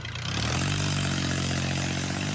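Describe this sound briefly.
Long-tail boat engine opened up as the boat pulls away.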